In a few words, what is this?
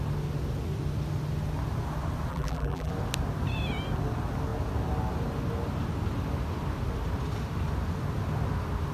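cat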